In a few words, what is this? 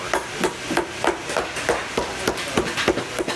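hammer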